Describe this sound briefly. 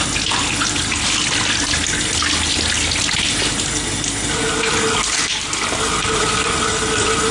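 Kitchen tap running steadily, the water splashing over leafy greens being rinsed under it.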